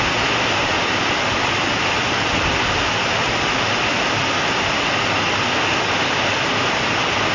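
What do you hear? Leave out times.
Heavy monsoon-style downpour: dense, steady rain hiss with no let-up.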